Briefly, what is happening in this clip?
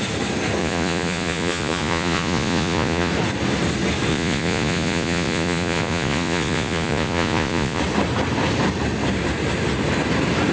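Freight train of gondola cars loaded with steel pipes rolling past: a steady, loud rumble of steel wheels on the rails, broken by a few sharp knocks.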